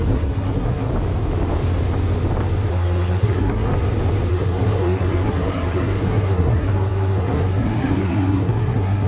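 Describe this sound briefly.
Outboard motors running steadily as the boat trolls at high speed, with the rush of the wake and wind buffeting the microphone.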